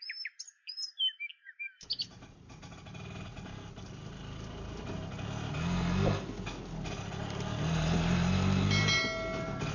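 Short chirping, whistling glides for about two seconds, then a small engine running steadily that grows gradually louder, peaking around five and a half and eight and a half seconds in.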